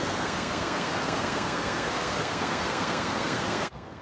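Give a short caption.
Fast-moving James River water rushing and churning around concrete piers: a steady, loud rush of water.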